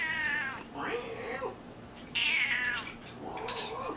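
Black-and-white cat meowing four times in quick succession; the first and third calls are long and fall in pitch, the others shorter and lower.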